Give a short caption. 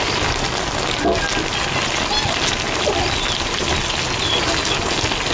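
Stinging nettle greens frying in a wok over a wood fire: a steady sizzle.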